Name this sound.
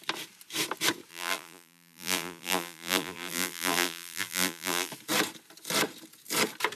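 knife chopping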